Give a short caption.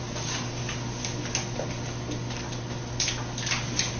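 Classroom room tone: a steady low hum with scattered faint clicks and rustles from students shifting papers and desks.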